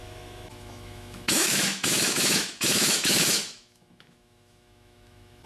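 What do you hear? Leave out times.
Air impact wrench hammering the pulley nut tight on an alternator shaft, in short loud bursts: about four in quick succession.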